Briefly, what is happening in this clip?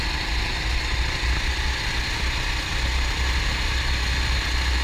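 Kart engine running flat out, its note rising and falling with the throttle through the laps, with a strong low rumble from the air rushing past the kart-mounted camera.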